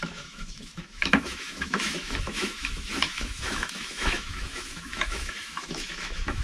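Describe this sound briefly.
Long thin wooden rolling pins rolling out lavash dough on floured wooden boards: a continuous soft rubbing and scraping, with frequent light clicks and knocks of wood on wood.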